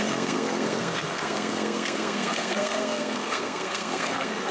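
A small motorcycle engine running as it is ridden through floodwater, over a steady hiss of flowing water.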